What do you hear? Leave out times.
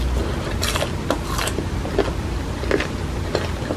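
Crispy fried chicken being bitten and chewed close to the microphone: irregular crisp crunches scattered through.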